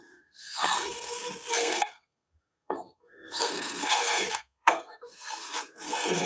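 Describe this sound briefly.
Wooden shoulder plane with a freshly sharpened blade taking three strokes along the edge of a wooden board.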